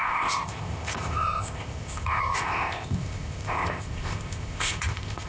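Newborn Labrador retriever puppies squeaking faintly while nursing: a high whine at the start, then a few short squeaks over the next four seconds, with small clicks in between.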